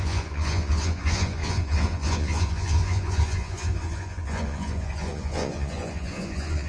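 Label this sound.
tractor engine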